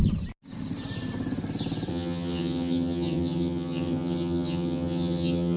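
A motor running steadily with an even hum, while small birds chirp repeatedly over it.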